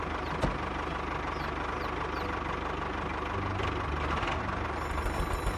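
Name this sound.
tractor engine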